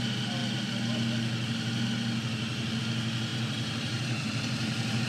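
Supercharged Chrysler 440 big-block V8 in a Dodge Charger R/T idling steadily, its freshly built engine on its first start. The idle is an even, low-pitched drone.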